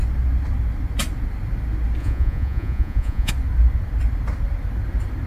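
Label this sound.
ticking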